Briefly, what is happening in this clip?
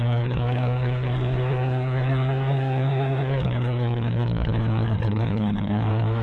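Yamaha Raptor quad bike's single-cylinder four-stroke engine running under way on a rough dirt track. Its pitch drops and picks up again a few times with throttle and gear changes, over a steady rushing noise.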